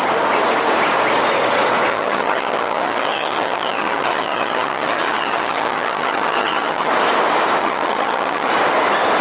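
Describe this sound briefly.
Steady outdoor background noise of a city.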